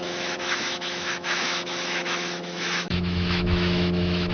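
Hand sanding block rubbed back and forth over wooden boards, about three strokes a second. A steady low hum joins about two-thirds of the way through.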